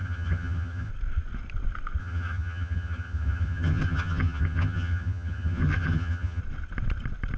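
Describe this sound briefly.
Mountain bike rolling fast down a dirt trail: wind buffeting the microphone in a constant low rumble, with frequent sharp knocks and rattles as the bike hits roots and bumps.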